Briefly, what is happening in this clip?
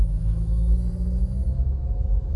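Nissan Grand Livina's 1.8-litre four-cylinder engine and road rumble heard from inside the cabin while driving, the engine note rising slightly as the car pulls.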